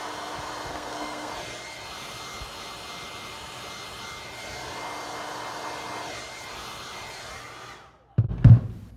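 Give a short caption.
Hair dryer blowing hot air onto nylon fuel line to make it pliable, a steady airy hiss with a faint whine.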